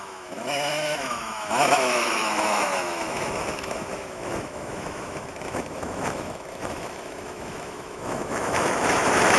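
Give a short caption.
Kawasaki KX80 two-stroke dirt bike engine running hard at steady high revs.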